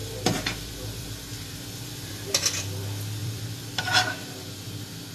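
Food sizzling in a frying pan while being stirred, with a utensil clattering against the pan three times.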